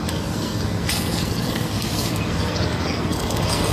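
Steady low hum of a distant diesel train engine over quiet open-air ambience, with a few faint clicks about a second in.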